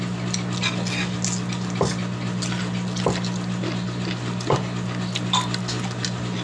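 Eating sounds: chewing and fingers picking at fried fish and vegetables on a plate, with a few sharp clicks spread through. A steady low hum runs underneath.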